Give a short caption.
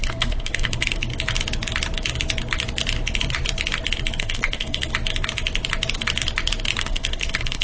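Continuous typing on an OC-62 mechanical keyboard with lubed Cherry MX Black linear switches, a full aluminum plate and GMK ABS keycaps: a dense, unbroken stream of keystroke clacks at an even pace.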